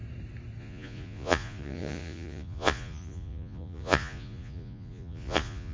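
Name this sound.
golf club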